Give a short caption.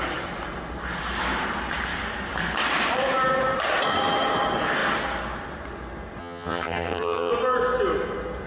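A man talking through most of it, broken by several sharp knocks of a hockey stick striking a puck on the ice.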